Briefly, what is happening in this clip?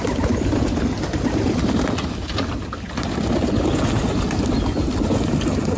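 A flock of racing pigeons cooing steadily, many birds at once.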